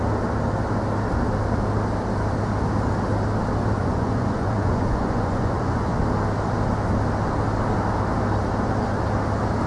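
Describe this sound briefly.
Steady outdoor background rumble with a low hum, unchanging throughout, with no distinct events.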